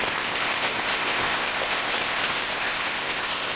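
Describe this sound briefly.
Steady light rain, a drizzle: an even hiss of falling rain with scattered sharp taps of single drops landing close by.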